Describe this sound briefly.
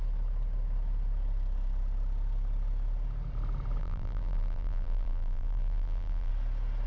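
Peterbilt 379 semi truck's diesel engine running at low speed while the truck is manoeuvred, heard from inside the cab.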